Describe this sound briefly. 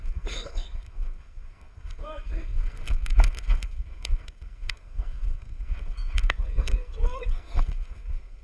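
Handling noise from a GoPro strapped to a dog's back harness as the dog moves about: a constant low rumble with many sharp clicks and knocks.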